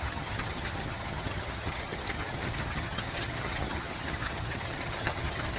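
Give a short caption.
Heavy rain pouring onto pavement and plastic storage bins: a steady hiss full of close drop hits.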